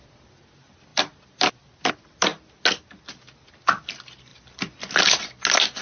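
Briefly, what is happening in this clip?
Slime being squeezed, poked and stretched by hand, making a series of sharp sticky clicks and pops.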